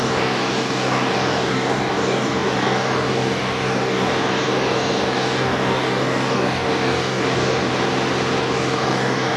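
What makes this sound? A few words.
motorboat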